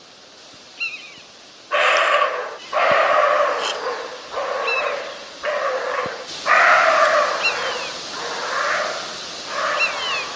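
European roe deer barking: a series of short, hoarse barks about once a second, starting about two seconds in. This is the roe deer's alarm bark, which it gives when disturbed, as when one barks at a tent in the woods at night.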